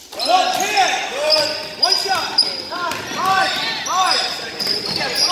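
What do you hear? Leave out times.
A basketball bouncing on a gym's hardwood floor among players' and spectators' voices in a large echoing hall.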